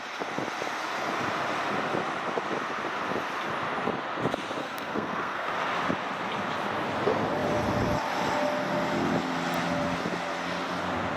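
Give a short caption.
Steady highway traffic noise from cars and trucks passing.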